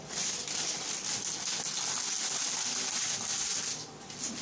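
Medical adhesive tape being pulled off its roll and wound around a wrist: a long rasping, crackly strip-pulling sound of about three seconds, then a short sharp click.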